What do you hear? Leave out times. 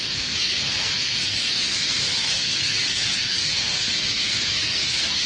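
Steady, even hiss with no distinct calls or events, strongest in the upper-middle range.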